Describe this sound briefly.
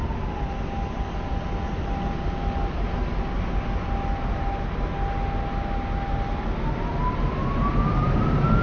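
M62BF diesel locomotive's engine running with a rough, steady beat.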